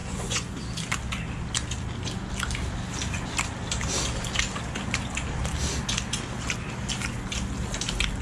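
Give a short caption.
Several people eating noodles: slurping, chewing, and chopsticks clicking against bowls.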